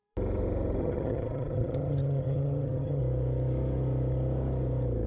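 Suzuki DR650's single-cylinder four-stroke engine running at a steady pitch while the bike is ridden off-road. It starts abruptly after a short silence and cuts off just as suddenly near the end.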